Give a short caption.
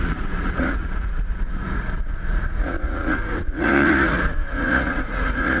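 Honda CRF250R dirt bike's single-cylinder four-stroke engine revving hard and easing off over and over under riding load, its pitch climbing and dropping repeatedly.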